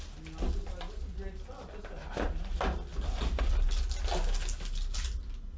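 Plastic shrink-wrap crinkling and tearing as it is stripped from a sealed cardboard trading-card box, then the box's lid being pulled open. The sharp rustles come in irregular short spurts every second or so, over a low steady hum.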